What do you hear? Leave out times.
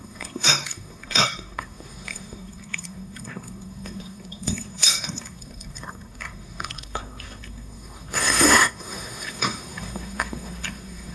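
A toddler eating pasta with her fingers: chewing and wet mouth clicks.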